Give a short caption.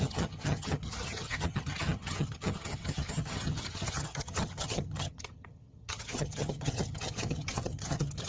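Close-up handling sounds of household restocking: a rapid string of taps, clicks and scrapes as glass and plastic bottles are moved in a kitchen rack, and the crinkling of plastic-wrapped tissue packs being slid and stacked on a shelf. It stops briefly a few times between clips.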